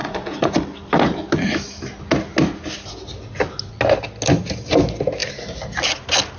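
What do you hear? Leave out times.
Paper towel rubbing over plastic hoses and housings in a car's engine bay as spilled coolant is dried up, with scattered light clicks and knocks of handling.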